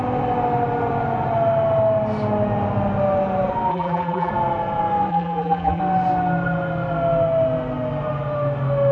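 Traction motors and VVVF inverter of a JR 207 series 1000-subseries (renewed) electric train, heard inside the motor car as a whine over the rumble of running. The whine falls steadily in pitch, jumps back up about three and a half seconds in, and falls again, as the train slows under braking.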